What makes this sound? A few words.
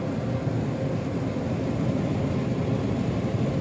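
car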